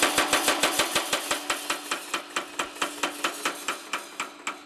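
Baileigh MH-19 variable-speed power hammer running: its ram hammers in rapid, even strokes over a steady motor hum. The strokes slow from about seven a second to about four as the speed potentiometer is turned down, then die out near the end.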